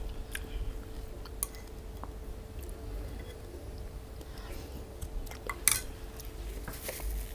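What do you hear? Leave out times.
Close-miked eating: a plastic spoon scraping and clicking against a plate, with soft chewing and mouth sounds.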